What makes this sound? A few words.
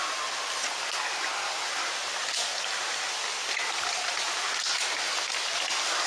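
footsteps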